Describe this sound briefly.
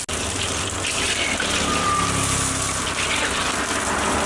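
Chicken pieces deep-frying in hot oil in a wok, a steady sizzle.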